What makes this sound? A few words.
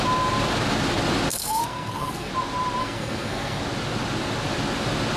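whistling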